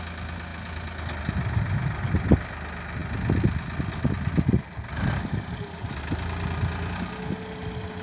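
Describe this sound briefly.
New Holland tractor's diesel engine running steadily while hauling two trailers heavily loaded with sugarcane, slowly growing louder as it comes closer.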